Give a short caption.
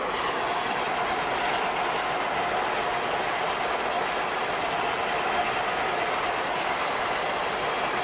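A Fortschritt E303 self-propelled windrower running steadily while mowing hay, heard from inside its cab: engine and cutting header blend into one even mechanical noise.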